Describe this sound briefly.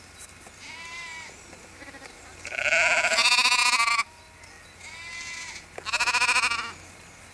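Sheep bleating: about five separate bleats, some loud and close, some fainter.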